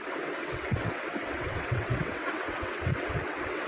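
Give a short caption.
Shallow river flowing over a stony bed: a steady rush of water, with a few soft low thumps.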